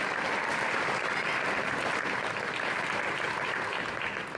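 Audience applauding, thinning into a few scattered claps and dying away near the end.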